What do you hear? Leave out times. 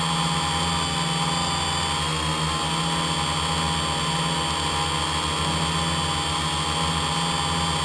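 Quadcopter's electric motors and propellers running steadily while it hovers, heard from the camera mounted on it: a steady whine whose pitch wavers slightly as it holds position.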